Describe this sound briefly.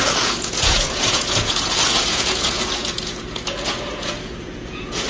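Crinkling and rustling of deli meat packaging as sliced roast beef is pulled out and laid on the sandwich.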